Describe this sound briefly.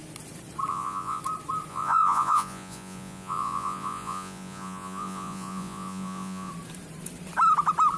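Local zebra dove (perkutut) cooing.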